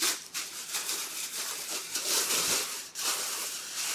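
Plastic bag crinkling and rustling in uneven bursts as a helmet is pulled out of its wrapping by hand.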